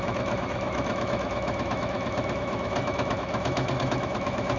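Juki HZL-F600 domestic sewing machine running at a steady speed while free-motion quilting through a quilt sandwich: a motor hum with a rapid, even ticking of the needle strokes.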